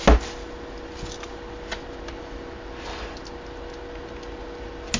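A cardboard box being handled and opened by hand: a loud knock just after the start, a few light ticks and a soft scrape, then two sharp clicks near the end, over a faint steady hum.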